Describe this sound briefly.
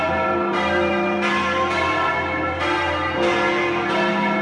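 A ring of Taylor church bells being rung full-circle in changes, heard from inside the bell chamber. A rapid, even succession of strikes runs over the low, lasting hum of the big bells.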